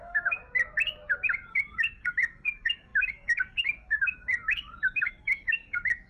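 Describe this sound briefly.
Yellow-vented bulbul (trucukan) singing a long, rapid-fire run of loud chattering notes.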